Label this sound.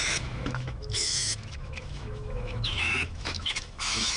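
aerosol spray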